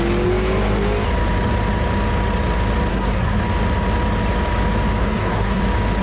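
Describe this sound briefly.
Big V8 pickup-truck engines running loud at the drag strip.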